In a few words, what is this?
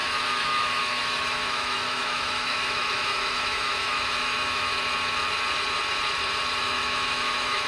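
milling machine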